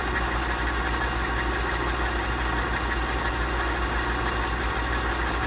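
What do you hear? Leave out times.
Four-head VCR rewinding a VHS tape: a steady mechanical whir from the reel motor and spinning spools, with a thin high whine over it.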